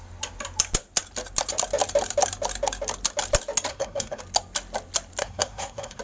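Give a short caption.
Wire whisk beating eggs in a stainless steel pot.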